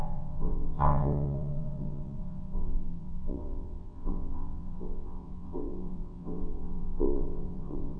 Utena, Lithuania, handrail
LOM geophone on the handrails of passengers' bridge. an old woman is feedings birds. some crows walks on the handrails
15 February, 16:45